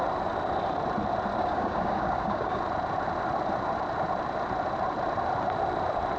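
Steady drone of a boat under way: its engine running evenly with water rushing past the hull, at a constant level.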